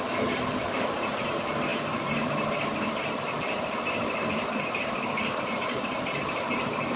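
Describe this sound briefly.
Toilet paper roll production line machinery running.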